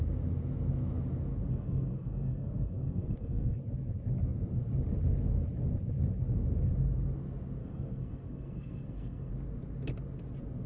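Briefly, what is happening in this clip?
Car cabin noise while driving: a steady low rumble of engine and tyres on the road, heard from inside the car, with a couple of faint clicks.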